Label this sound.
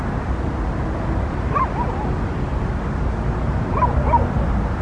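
animal calls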